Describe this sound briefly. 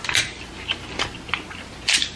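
Snow crab leg shells cracking and snapping as they are broken apart by hand.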